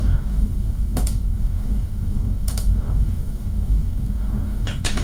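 About five sharp computer mouse clicks, spaced irregularly a second or so apart, over a low steady hum; otherwise near silence.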